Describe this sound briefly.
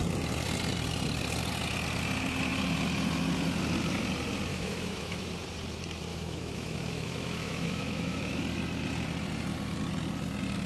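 Farm tractor's diesel engine running steadily under load while it drives a rotavator through a flooded paddy field, churning the mud.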